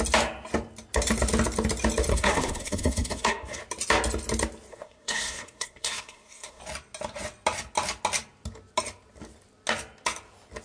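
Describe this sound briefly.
Two metal spatulas chopping and scraping rapidly against the steel cold plate of a rolled ice cream machine, a fast irregular clatter of clicks as they break up frozen ice cream with chocolate wafer pieces.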